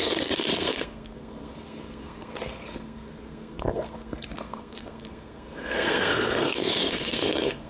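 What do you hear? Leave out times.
Two long, loud slurps of tea sipped from small tasting cups.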